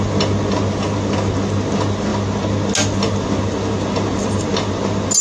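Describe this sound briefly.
Small metal repair tools clicking against a metal phone-board holder: faint ticks over a steady low hum.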